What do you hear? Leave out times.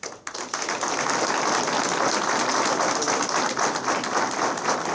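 Audience applauding.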